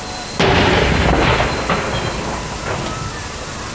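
A King's Troop 13-pounder field gun firing a blank round in a 21-gun salute: one sharp report about half a second in, then a rolling echo that dies away over about two seconds.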